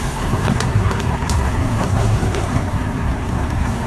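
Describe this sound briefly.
Melted butter sizzling and bubbling steadily in a hot pan as sugar is poured into it.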